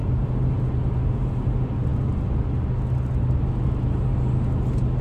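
Steady road and engine noise inside a moving car's cabin: a constant low drone under an even rush of tyre and wind noise.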